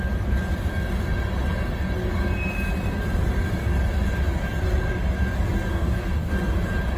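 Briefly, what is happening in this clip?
Empty covered hopper cars of a freight train rolling past: a steady rumble of wheels on rail, with a thin steady high whine above it.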